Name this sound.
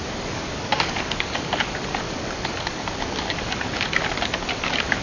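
keyboard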